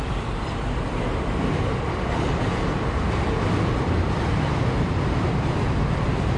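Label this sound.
road traffic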